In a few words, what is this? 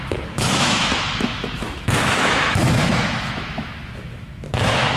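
volleyball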